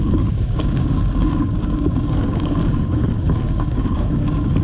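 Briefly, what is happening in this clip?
Steady wind rumble buffeting the microphone of a camera riding on a moving bicycle, mixed with the bike's tyres rolling over a sandy gravel path and small scattered clicks. A thin steady tone runs through it.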